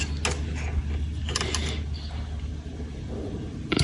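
A few faint metallic clicks of a spanner on nuts and linkage in a tank's brake housing: one about half a second in and two close together past a second and a half, over a low steady hum.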